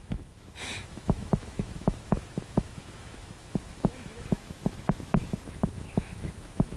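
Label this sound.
footsteps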